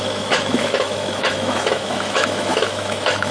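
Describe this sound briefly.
Peabody 3 kg semi-automatic washing machine running a wash: the motor hums steadily while the blue central agitator churns the sudsy water.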